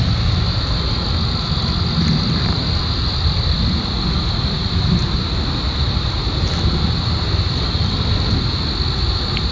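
A steady, high-pitched chorus of insects trilling without a break, over a low rumble.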